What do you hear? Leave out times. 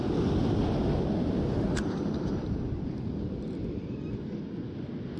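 Wind buffeting the microphone over sea surf breaking on rocky boulders.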